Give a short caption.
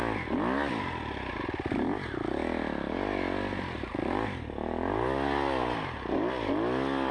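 Enduro dirt bike engine heard from the rider's helmet, revving up and down over and over as it is ridden over rough trail.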